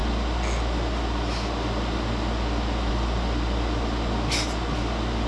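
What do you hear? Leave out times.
Steady low mechanical hum of room background noise, unchanging throughout, with a few faint clicks.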